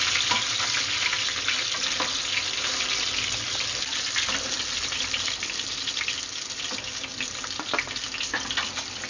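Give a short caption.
Katla fish steaks frying in hot oil in a kadai.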